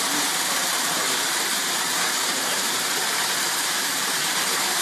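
Steady mechanical running noise of brewhouse machinery, an even hum and hiss with no distinct knocks or changes.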